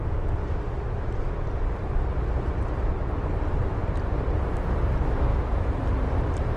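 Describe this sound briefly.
River cruise ship's engines running as it passes close by, a steady low rumble, with wind buffeting the microphone.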